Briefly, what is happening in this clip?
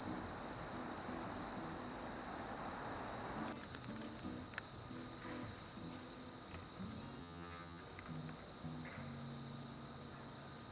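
A night-singing cricket or katydid trilling: one unbroken, high-pitched, steady note.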